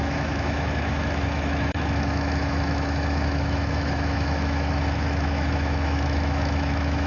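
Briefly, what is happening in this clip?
Cyclone Rake leaf vacuum running, with its intake hose off: a loud, steady engine drone with the even rushing of its impeller fan.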